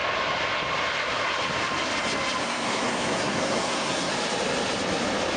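Jet engines of a Boeing 777-200ER passing low overhead on landing approach: a loud, steady rushing noise with a high whine that slides slowly lower in pitch as the airliner goes by.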